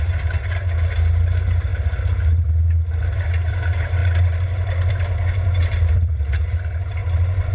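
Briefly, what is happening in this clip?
Yamaha Grizzly 600 ATV's single-cylinder engine running steadily at a slow crawl, with a backhoe tractor's engine running just ahead.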